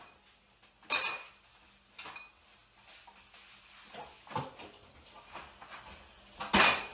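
A fridge being opened and rummaged in: a handful of separate knocks and clicks from the door and the bottles and jars on its shelves, the loudest near the end.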